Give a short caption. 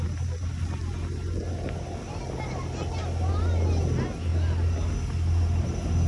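Boat engine running steadily with a low drone as the boat moves under way, over the rush of wind and water.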